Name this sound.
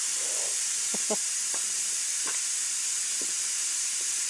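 spray can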